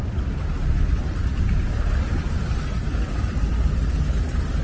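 Canal-side outdoor ambience: a steady low rumble with an even hiss over it, slightly louder from about half a second in.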